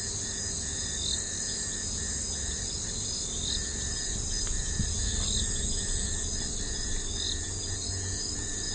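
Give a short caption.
Insect chorus: a dense, steady high-pitched trilling of crickets or similar insects.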